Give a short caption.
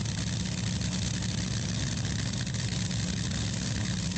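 Top Fuel dragster's supercharged nitro-burning V8 idling steadily, a loud, even rumble with no revs.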